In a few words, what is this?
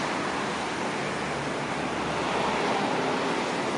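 tram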